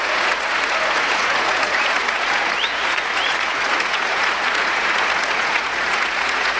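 Large theatre audience applauding steadily after a speech.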